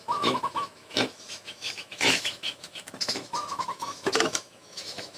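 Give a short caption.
Light clicks and knocks of plastic bottles being capped and set down.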